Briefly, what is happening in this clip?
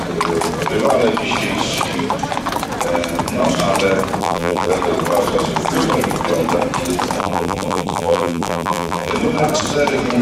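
Racehorses walking on a hard path, their hooves clip-clopping in a quick, irregular patter, over a background of people talking.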